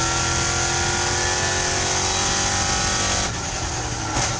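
EuroNASCAR Ford Mustang's V8 racing engine under full throttle, its note climbing slowly in pitch as the car accelerates. About three and a half seconds in the note drops away as the throttle comes off.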